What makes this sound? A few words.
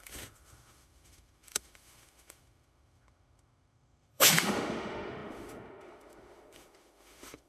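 gunshot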